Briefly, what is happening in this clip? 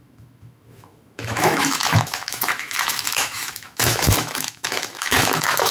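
Foil Pokémon booster pack wrapper crinkling as it is torn open by hand.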